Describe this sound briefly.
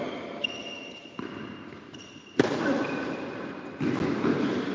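Tennis ball bounced softly a few times on an indoor hard court.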